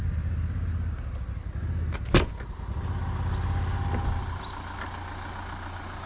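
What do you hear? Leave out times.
Camper van's engine running close by.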